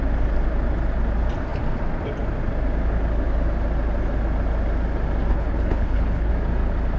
Again no clapping in Berlin, seems people here don't establish it on a daily basis, and I also missed the bells today by 5 mins.
I wish the cars would be less.
Recorded again from my balcony, this time on a sound device recorder with Neumann KM 184 mics, on a cold, slightly windy, cloudless evening in times of Corona measures.